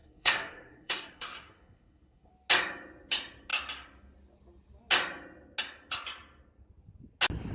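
Sledgehammer blows on a steel crane base plate, each ringing briefly, coming in three quick groups of three. About 7.3 s in, they give way to a steady rumble of engine and wind noise.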